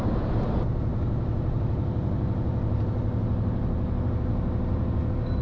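Heavy truck's engine and road noise heard from inside the cab at speed; about half a second in, the noise thins as the truck leaves a tunnel. Near the end, a steady high-pitched warning beep from the cab starts and keeps sounding, signalling a sudden fault: the truck's radiator hose is leaking coolant.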